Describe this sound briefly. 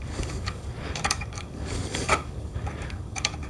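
Lineman's pliers twisting three bare copper ground wires together into a pigtail splice: small metallic clicks and scraping of the jaws on the copper.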